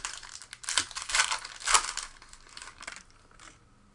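Foil trading-card pack wrapper crinkling as it is torn open. There are several sharp crackles over the first two seconds, then it fades to quieter handling.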